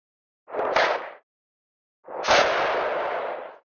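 Two firework shots from a 500-gram aerial repeater cake: a short one about a second in, then a longer one about halfway through that dies away over about a second and a half.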